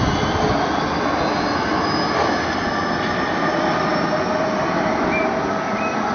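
Class 465 Networker electric multiple unit accelerating away, its traction motors giving a whine that slowly rises in pitch over the hum of the train.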